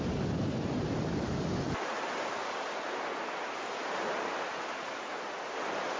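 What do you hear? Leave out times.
Surf breaking and washing up a sandy beach, mixed with wind buffeting the microphone.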